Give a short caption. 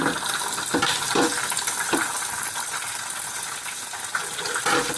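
Breaded zucchini slices frying in a pan of hot oil: a steady bubbling, crackling sizzle, with a few short clicks as tongs work the slices.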